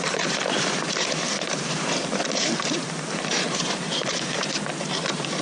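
Spoon stirring and scraping inside a just-rehydrated meal pouch, the bag crinkling in irregular bursts with sharp clicks.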